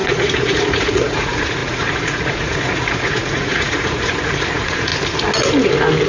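A pot of nikujaga bubbling as it simmers in its soy-sugar-mirin broth, a steady hiss. Near the end come two sharp knocks less than a second apart, the second louder, like a utensil striking the pot.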